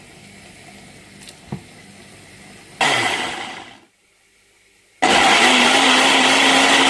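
Electric blender blending tomatoes and whole spices into a paste: a short run about two and a half seconds in that winds down, then a second steady run starting about four and a half seconds in.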